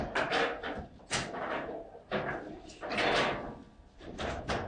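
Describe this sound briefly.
Table football in play: the ball and the plastic figures on the steel rods knocking and clacking in quick, irregular hits, with a few louder slams of shots and blocks.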